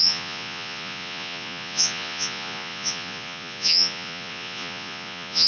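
Short, sharp, high-pitched chirps from a small animal, about six at irregular intervals, each dropping quickly in pitch, over a faint steady outdoor hiss.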